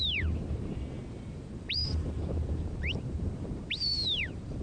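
Sheepdog handler's whistle commands to a working Border Collie. A long whistle rises, holds and falls; a short rising whistle comes about one and a half seconds in, another about two and a half seconds in, and a second long rising-then-falling whistle near the end.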